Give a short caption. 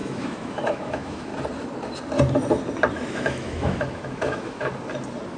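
Light, irregular clicks and small knocks of a metal drawer handle and its screws being fitted by hand to a wooden drawer front.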